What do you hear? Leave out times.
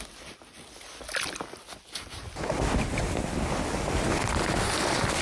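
Lake water sloshing and splashing around people wading knee-deep. It starts with quiet handling clicks.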